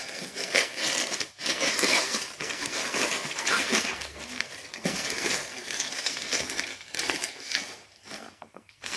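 Rustling, crinkling handling noise with a few light knocks, as silver-plated porcelain tableware and its packing are handled and a tray is turned over.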